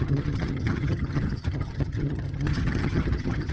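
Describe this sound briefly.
Mountain bike rolling fast down a dirt singletrack: knobbly tyres on dirt and stones, with frequent rattles and knocks from the bike over bumps and a steady rush of air on the microphone.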